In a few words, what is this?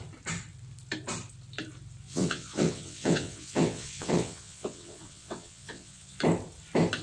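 spatula and wok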